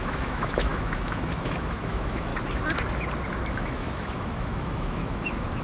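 Mute swan cygnets feeding in the shallows: faint, scattered clicks of bills working at the water and a few brief, soft calls, over a low wind rumble on the microphone.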